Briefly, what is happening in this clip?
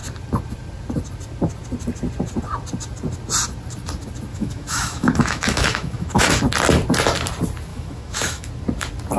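Yorkshire terrier sniffing and snuffling with its nose down in the holes of a plush snuffle mat, hunting for treats, with panting between the sniffs. Irregular short strokes.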